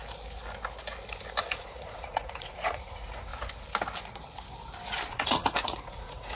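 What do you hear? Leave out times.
Wire-mesh cage trap rattling and clicking as it is handled and shaken over a woven plastic sack to empty the catch into it. The clicks are scattered and irregular.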